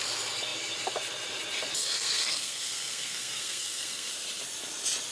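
Garden hose with a brass spray nozzle spraying water onto a robotic pool cleaner and its mesh filter basket to rinse off debris: a steady hiss of water spray, louder for about half a second midway and briefly again near the end.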